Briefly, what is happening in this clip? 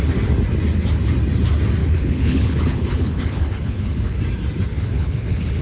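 Freight train of open-top gondola wagons rolling past close by: a steady heavy rumble of steel wheels on rail, with irregular clacks as the wheels cross rail joints.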